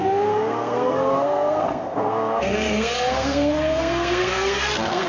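A sports car engine revving hard as the car accelerates, its pitch climbing steadily, dropping about one and a half seconds in at an upshift, then climbing again.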